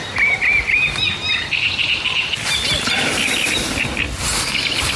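Small birds chirping and singing in quick repeated notes, with a few brief noises about halfway through and near the end.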